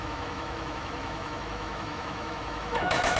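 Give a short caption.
Electric camper jack motor running steadily as the leg retracts.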